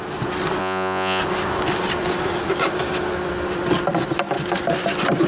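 Honeybees buzzing around an open hive, a steady hum with one bee's drone held near the microphone. From about four seconds in, a quick run of light clicks and knocks as the wooden hive parts are handled.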